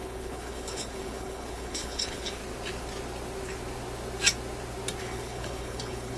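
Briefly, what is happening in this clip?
Scattered small, sharp metallic clicks and ticks from hands working the parts of a jukebox selector mechanism, about eight of them.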